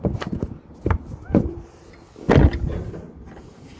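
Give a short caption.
Sparse knocks and clicks.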